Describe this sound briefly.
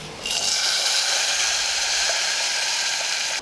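Hot coconut-oil tempering of mustard seeds, shallots, dried red chillies and curry leaves poured into the curry, sizzling. A light click comes first.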